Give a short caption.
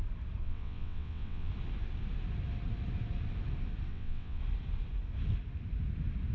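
Wind buffeting a camera microphone on a paraglider in flight: a steady low rumble.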